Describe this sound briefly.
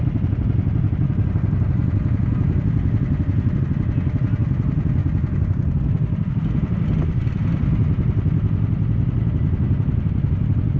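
Rental go-kart engines idling on the starting grid.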